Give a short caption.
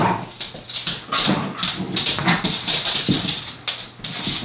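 Icelandic Sheepdog puppies play-fighting: irregular whines and yips, with paws scrabbling on a blanket and puppy pads.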